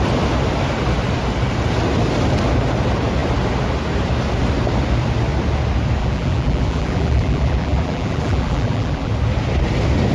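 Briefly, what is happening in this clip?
Small waves breaking and washing up a sandy beach.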